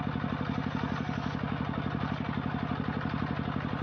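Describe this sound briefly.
Circular saw blade spinning on a sawmill table, its drive motor running steadily underneath. Several times the sound brightens as the blade rips through waru (sea hibiscus) boards being cut into rafters and battens.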